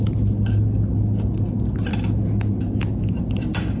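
Side cutters snipping 18-gauge jewellery wire: a few faint clicks, then one sharp snip near the end.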